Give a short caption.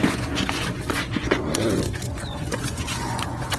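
Dry grass and cattail stalks rustling and brushing as someone pushes through bank vegetation.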